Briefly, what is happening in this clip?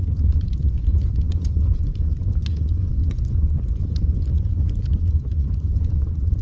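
Wood logs burning in an open fireplace.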